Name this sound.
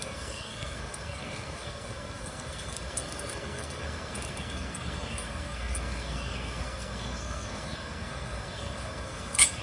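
squeaky toy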